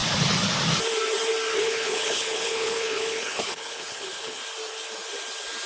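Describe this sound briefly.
Angle grinder fitted with a sanding disc running steadily while sanding a length of softwood, with a steady motor whine under the hiss of abrasive rubbing on the wood.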